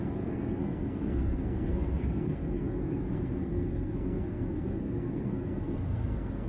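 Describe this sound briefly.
A moving bus heard from inside the cabin: steady engine and road noise.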